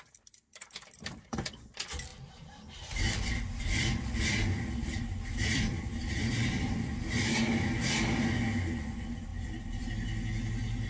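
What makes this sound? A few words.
car engine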